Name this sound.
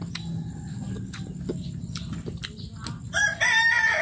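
rooster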